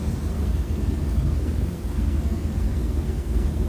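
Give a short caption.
Steady low background hum of room tone, with no distinct clicks or other events.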